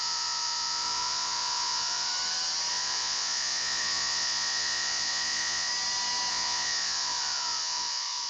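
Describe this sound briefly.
Vacuum cleaner's brushed universal motor, fed from a variac straight to its brushes, running with a rushing hiss and a whine that swings up and down in pitch several times as its speed changes.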